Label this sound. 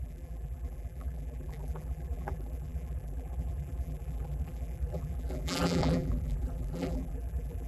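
car door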